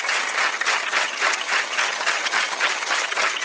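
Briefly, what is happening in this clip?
A large theatre audience applauding steadily: a dense wash of many hands clapping.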